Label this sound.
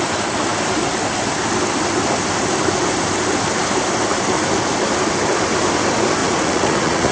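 creek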